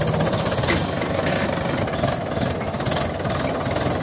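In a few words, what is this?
tractor engine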